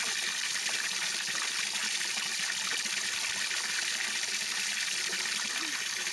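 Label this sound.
hiss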